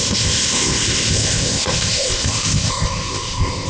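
Chopped onion sizzling in hot chicken oil in a grill pan while being stirred with a wooden spoon, with one sharp knock a little under two seconds in.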